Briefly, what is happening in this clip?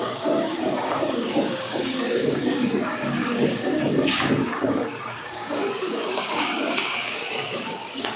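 Hot oil sizzling steadily, with many small pops, around lumpia-wrapped sweet potato and cheese sticks deep-frying in a pan until golden brown.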